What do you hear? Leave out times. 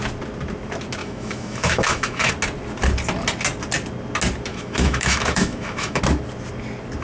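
Hard plastic graded-card slabs clicking and clacking as they are handled and set down in stacks: irregular sharp clacks, a few louder knocks against the table.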